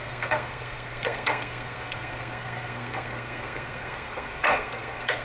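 Needle-nose pliers and a small engine's carburetor being handled: scattered light metal clicks and taps, the loudest a sharp knock about three-quarters of the way through.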